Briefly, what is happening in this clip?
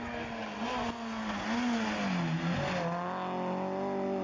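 Rally cars' engines revving hard in a series of short cuts, each one rising in pitch as the car accelerates and dropping at the gear changes.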